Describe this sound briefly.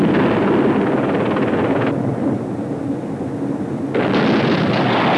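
Sea King HAR3 search-and-rescue helicopter in the hover: heavy, steady rotor and twin-turbine noise.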